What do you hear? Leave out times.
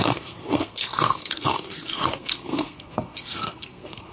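Close-miked crunching of ice blocks coated in matcha and milk powder, bitten and chewed.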